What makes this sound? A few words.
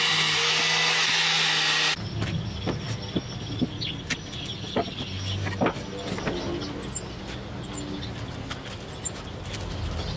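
angle grinder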